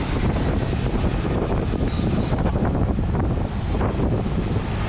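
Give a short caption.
Wind buffeting the microphone at the open side of a moving auto-rickshaw, mixed with its engine and road noise, loud and steady.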